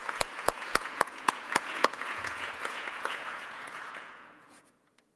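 Audience applause with one person's loud, evenly spaced claps close to the podium microphone, about four a second. The close claps stop about one and a half seconds in, and the applause dies away near the end.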